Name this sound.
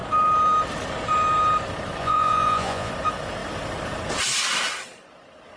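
reversing alarm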